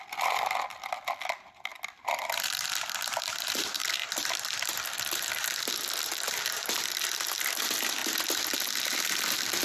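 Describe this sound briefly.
Around a hundred light plastic pearl beads rolling down a plastic marble run, clattering against the track and each other.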